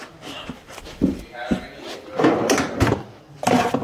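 A series of knocks and rattles of things being handled and moved about while a pair of scissors is fetched, with the loudest clatter near the end.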